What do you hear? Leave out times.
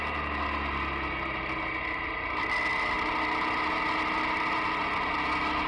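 Motorcycle engine running steadily on a winding road, its pitch rising and falling several times with changes of throttle and gear, over a steady rush of wind and road noise.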